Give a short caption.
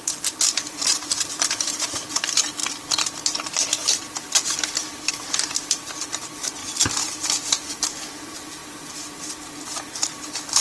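Thin 50 g origami paper crackling and rustling as fingers fold and crease a multi-layered model, in quick, irregular clicks and crinkles.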